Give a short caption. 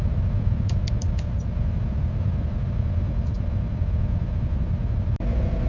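Steady low rumble of heavy machinery, with a few faint ticks.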